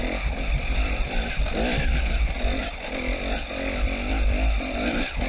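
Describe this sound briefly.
Enduro dirt bike engine revving up and down, its pitch rising and falling again and again as the bike climbs a rough trail, with a heavy low rumble on the helmet-camera microphone.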